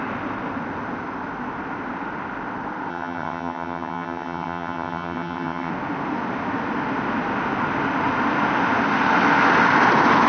City Road At Night Ambience 2
The ambiance of an inner city street at night.